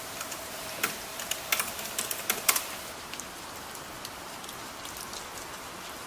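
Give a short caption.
Typing on a MacBook laptop keyboard.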